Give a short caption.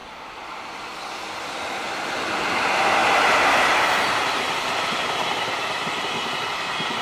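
A long JR Freight container train passing close by.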